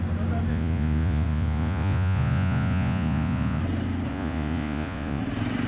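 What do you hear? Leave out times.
Engines of mud-caked side-by-side UTVs running as they pull away at low speed, their pitch stepping up and down, with crowd voices behind.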